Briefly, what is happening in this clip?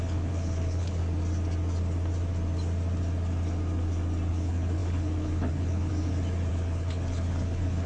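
Massey Ferguson 8210 tractor's diesel engine running steadily under load, pulling a disc harrow through the soil, with a strong low hum.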